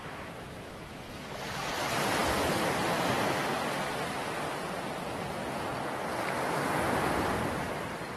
Jiayo, Ponso no Tao - In the beach
In the beach, Sound of the waves
Zoom H2n MS +XY
Lanyu Township, Taitung County, Taiwan